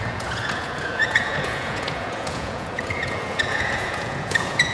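Badminton rackets striking a shuttlecock in a fast doubles drill: a run of sharp, irregular hits, some in quick pairs.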